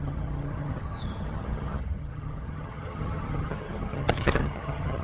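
Street ambience with a steady low rumble. About a second in there is a bump, followed at once by a short high chirp that falls in pitch. A few sharp clicks come around four and a half seconds in.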